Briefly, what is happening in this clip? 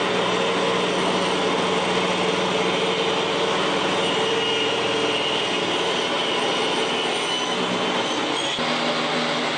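DeWalt jobsite table saw running and cutting chestnut boards fed through on edge: a steady, loud motor-and-blade noise whose note shifts a couple of times as the board is pushed through the blade.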